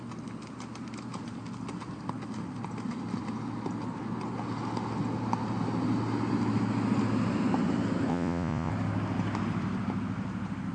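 Hoofbeats of a horse loping across the sand of an arena, a run of light thuds, over a steady rushing noise that swells through the middle and eases toward the end.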